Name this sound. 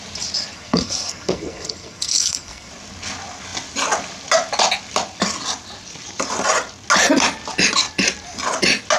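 pan stirring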